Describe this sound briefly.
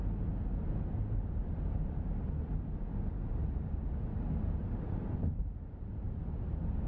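Steady road and engine rumble of a car driving through a highway tunnel, heard from inside the car.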